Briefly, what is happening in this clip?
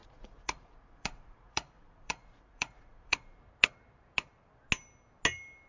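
A hammer driving steel concrete anchors through a steel mounting plate into a cinder-block wall.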